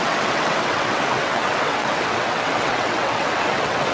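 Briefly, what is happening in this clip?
Middle Fork Snoqualmie River rushing over its rocky bed: a steady, even roar of fast water.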